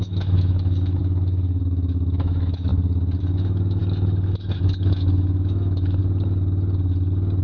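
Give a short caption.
Can-Am Outlander ATV engine running as the ATV drives over rough ground towing a forestry trailer, the engine speed rising and dipping a few times, with scattered rattles and knocks from the trailer and chassis.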